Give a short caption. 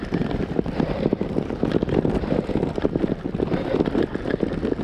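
Road bike rattling over cobblestones: a dense, continuous clatter of the tyres and frame jolting on the pavé.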